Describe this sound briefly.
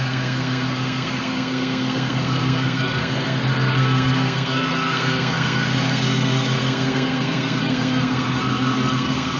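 Riding lawn mower's engine running steadily under mowing load: a constant engine drone that swells and eases slightly as the mower moves across the lawn.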